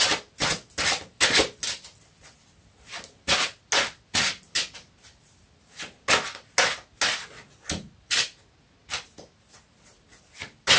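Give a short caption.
A deck of tarot cards being shuffled by hand: a series of short, sharp swishes and slaps of cards against each other, coming in irregular clusters with brief pauses between them.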